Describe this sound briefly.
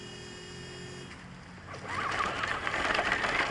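Traxxas Stampede RC monster truck heard from a camera mounted on it.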